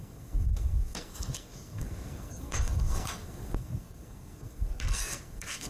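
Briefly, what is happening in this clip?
Chef's knife slicing cherry tomatoes in half on a plastic cutting board.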